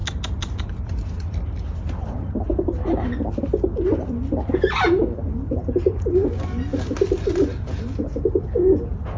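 Domestic pigeons cooing in repeated wavering calls through most of the stretch, with one brief higher call partway through. A rapid run of sharp clicks is heard before the cooing begins.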